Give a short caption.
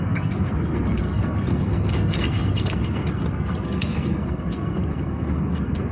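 Metal cutlery faintly scraping and clicking against a ceramic plate while a knife and fork cut baked whelk meat.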